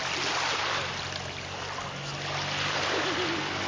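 Small waves washing on a shallow pebbly shore, the wash swelling twice, with a faint steady low hum underneath from about halfway.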